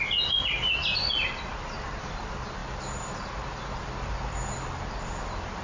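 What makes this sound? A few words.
songbird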